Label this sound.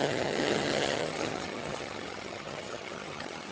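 ocean waves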